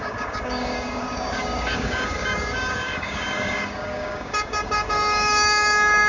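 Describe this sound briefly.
Convoy of lorries driving past, their drivers sounding multi-note truck horns several times: short blasts, a run of quick pulsed honks.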